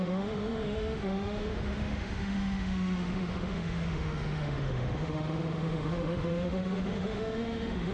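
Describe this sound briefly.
Vortex ROK 125 cc two-stroke shifter kart engine running hard at high revs.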